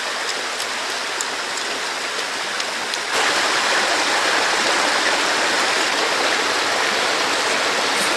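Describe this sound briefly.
Steady rushing of running water, like a nearby stream.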